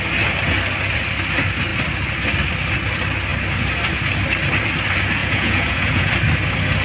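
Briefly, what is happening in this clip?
John Deere 5210 tractor's diesel engine working under load as it pulls a 6-foot rotavator through dry soil, with the tines churning. A steady drone that grows louder as the tractor comes closer.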